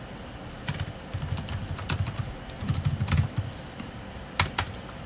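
Typing on a computer keyboard: scattered keystrokes, a busier run in the middle and two sharper clicks about four and a half seconds in.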